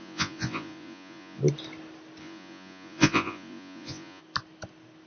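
Computer mouse clicks and keyboard key presses: a dozen or so short, sharp clicks at irregular intervals, the loudest near the end, over a faint steady hum.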